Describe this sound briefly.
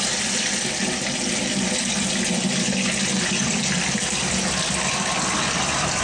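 Fermenting loganberry wine poured in a steady stream from a plastic bucket through a funnel into a glass demijohn, the jar filling as the pour goes on.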